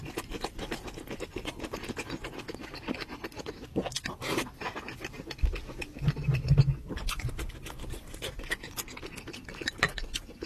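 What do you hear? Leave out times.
Close-miked eating sounds: wet chewing and slurping of noodles and stew, with many small clicks of chopsticks against a ceramic bowl.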